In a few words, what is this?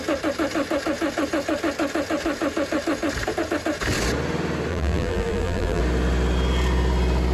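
car engine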